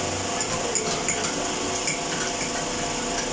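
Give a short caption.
Steady room hum with a few faint, light clinks of a spoon or stirrer against a cup as drinks are stirred.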